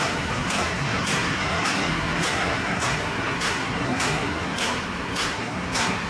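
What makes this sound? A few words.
knocking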